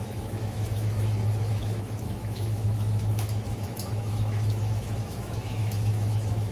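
Tap water running into a sink, with a few light clicks and knocks, over a steady low hum.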